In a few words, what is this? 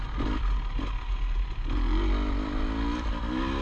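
dirt bike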